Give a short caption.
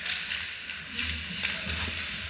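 Ice hockey skate blades scraping and carving on the ice close by, the goalie shuffling in the crease.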